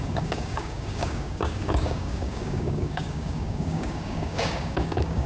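Irregular footsteps and light knocks on a hard floor, a sharp tap every half second or so, over a low steady room hum.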